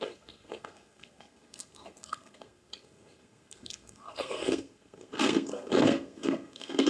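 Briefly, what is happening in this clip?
Close-miked eating of meatballs and flat rice noodles in spicy broth: irregular chewing and biting sounds in clusters.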